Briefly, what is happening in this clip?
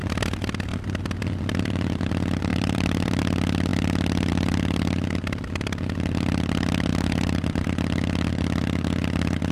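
Harley-Davidson Forty-Eight's air-cooled V-twin running through Vance & Hines aftermarket exhausts, holding a mostly steady engine speed while riding, with brief easings of the throttle a few times.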